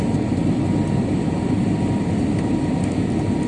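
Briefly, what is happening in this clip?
Jet airliner cabin noise during the climb after takeoff: the engines and rushing airflow make a steady deep rumble, with a thin steady high tone over it.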